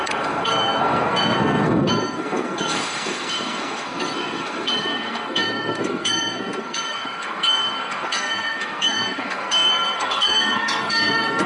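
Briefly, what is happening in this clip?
EMD GP9 diesel locomotive approaching slowly with a train of freight cars, its bell ringing steadily over the rumble of the engine and wheels.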